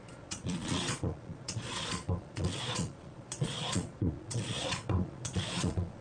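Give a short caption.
Carrot being peeled with a vegetable peeler.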